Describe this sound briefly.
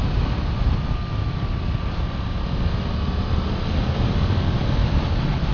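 Onboard riding sound of a Yamaha Tracer 700: its parallel-twin engine's steady low drone mixed with wind rushing over the microphone.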